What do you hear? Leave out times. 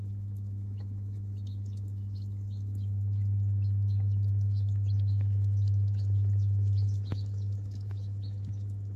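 Samsung top-load washing machine filling: water pours into the drum onto the clothes with light splashing, over a steady low hum from the machine that swells a few times.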